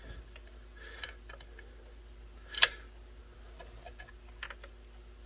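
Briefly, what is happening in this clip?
Scattered light clicks and taps from handling an electric guitar kit's neck and parts on a workbench.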